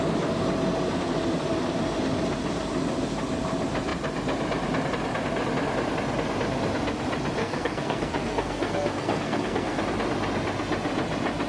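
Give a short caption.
Steam traction engines working hard under a heavy haulage load: a steady run of exhaust beats with steam hissing.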